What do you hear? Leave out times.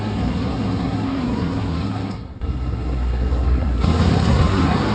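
Harley-Davidson Milwaukee-Eight V-twin running on a chassis dynamometer.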